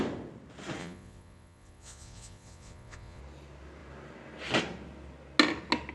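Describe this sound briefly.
Knocks and clinks of a ceramic coffee cup being handled and set down on the metal drip tray of a capsule coffee machine.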